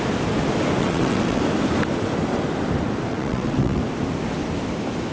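Steady rush of water pouring through a river dam's open gates, with wind buffeting the microphone.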